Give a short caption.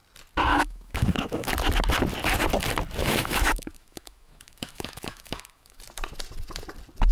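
Paper dragon puppets handled close to a microphone for ASMR: bouts of paper rustling and crinkling full of sharp clicks and taps, coming and going with quieter gaps between.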